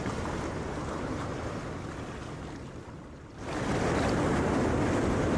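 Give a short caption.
Ocean surf: waves washing in, swelling and slowly fading away again.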